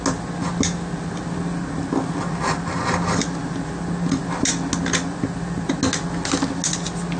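Craft knife blade cutting and trimming the edges of a small piece of glued card on a cutting mat, making irregular light clicks and ticks, with a sharper click about four and a half seconds in.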